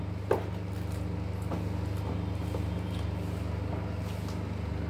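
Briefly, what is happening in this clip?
Cat scratching and digging in granular cat litter in a plastic litter box.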